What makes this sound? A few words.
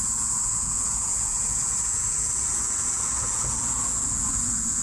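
insects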